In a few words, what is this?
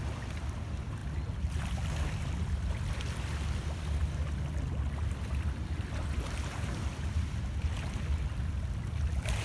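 lake waves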